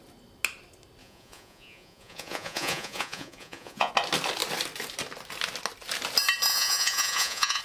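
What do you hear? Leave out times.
Kitchen prep clatter of clams and enamel containers: rustling.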